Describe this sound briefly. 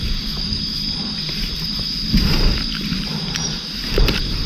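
Steady high-pitched drone of insects, with scattered footsteps and rustling.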